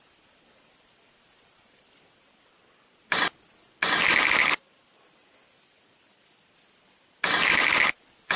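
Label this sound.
trowel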